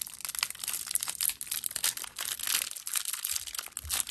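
Clear plastic wrapper of a trading-card hanger pack crinkling and crackling as fingers pick at it and peel it open, with a short lull about three seconds in.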